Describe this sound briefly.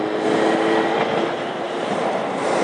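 Heisei Chikuhō Railway diesel railcar passing.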